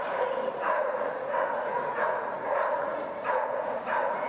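A dog barking over and over, about one bark every three-quarters of a second, in a large indoor arena.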